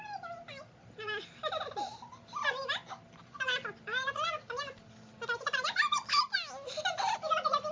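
A young boy laughing and giggling in repeated short bursts.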